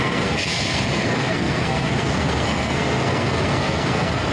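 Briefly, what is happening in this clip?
Steady vehicle and traffic rumble.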